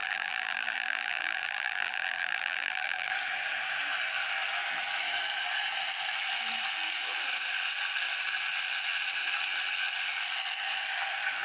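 MK2 battery-powered auto mixer shaker bottle running: its small motor spins the mixing blade in water, making a steady mechanical whir.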